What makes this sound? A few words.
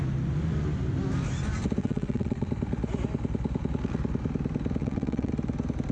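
motorcycle engine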